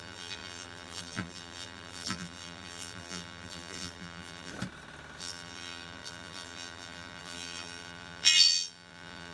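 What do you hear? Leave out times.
An engine running steadily, with scattered metal knocks and clinks from hands and tools working on a truck wheel.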